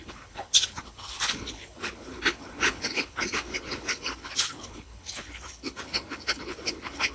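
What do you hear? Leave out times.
Close-miked eating: wet chewing and lip smacks with heavy breathing through the nose, as a man bites into and chews a soft, cream-topped treat.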